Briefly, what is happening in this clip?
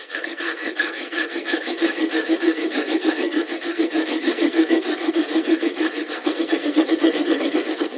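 Chisel bevel being honed on sandpaper in a homemade wooden roller jig: rapid back-and-forth scraping strokes of steel on abrasive.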